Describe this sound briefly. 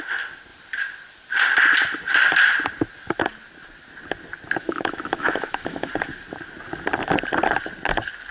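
Footsteps and gear rustle on a gritty concrete floor.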